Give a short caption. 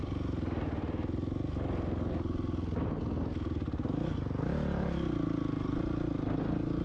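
Dirt bike engine running under the rider on a trail, revs rising and falling with the throttle.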